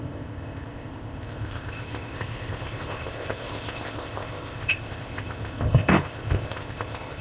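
Battered catfish frying in hot oil, a crackling sizzle that sets in about a second in as the piece goes into the pan. There is a sharp click about four and a half seconds in and a couple of low thumps about a second later.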